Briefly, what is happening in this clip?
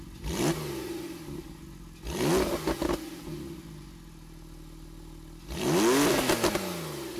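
Porsche 991.2's twin-turbo flat-six revved while parked through its factory Porsche Sports Exhaust. Three revs to about 4,000 rpm with the exhaust valves closed.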